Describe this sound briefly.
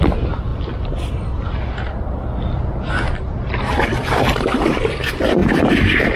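Dry grass and clothing rustling and crunching as someone moves through the bank vegetation.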